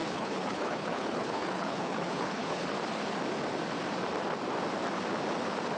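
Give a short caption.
Steady drive noise of a Scania G420 truck cruising on the highway: a low engine drone under a loud, even rush of wind and tyres on the wet road, with no change in pace.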